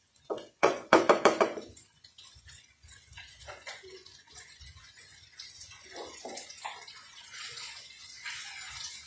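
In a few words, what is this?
frying food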